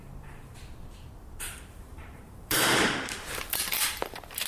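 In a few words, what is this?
rifle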